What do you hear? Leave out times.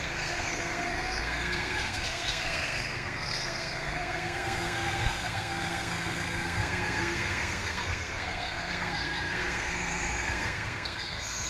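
Go-kart engine heard on board, revving up in long rising sweeps and dropping back again and again as the kart accelerates down the straights and lifts off for the corners.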